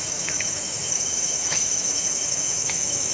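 Steady, high-pitched chorus of forest insects, running on without a break.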